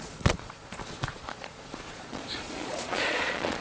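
A clip-on lapel microphone being handled and re-clipped onto a T-shirt: scattered knocks and clothing rustle picked up directly through the mic. The loudest knock comes about half a second in, and a longer rustle comes near the end.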